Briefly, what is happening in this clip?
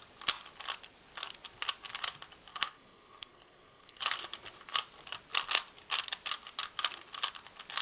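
Rubik's Cube being turned quickly by hand: rapid runs of plastic clicking and clacking as the layers snap round, broken by short pauses.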